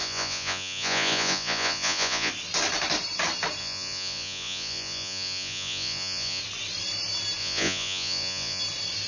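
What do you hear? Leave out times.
Small toy helicopter's electric motors and rotors whining in flight, the pitch swelling up and down over and over as it hovers.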